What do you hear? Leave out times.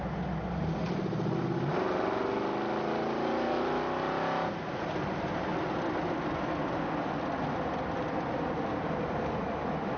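1973 Ford Bronco's 302 (5.0) V8 with dual exhaust, heard from inside the cab while driving.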